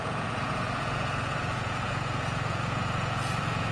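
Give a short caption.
Heavy construction machinery engines running steadily at idle. The sound grows gradually louder.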